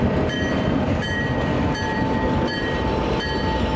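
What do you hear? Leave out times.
New York & Atlantic diesel locomotives, a switcher and a GP38, running slowly past with a steady engine drone.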